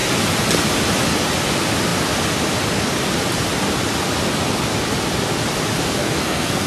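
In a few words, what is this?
rain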